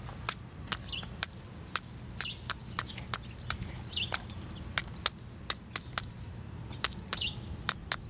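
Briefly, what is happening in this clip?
Chicken-coop sounds around a hen.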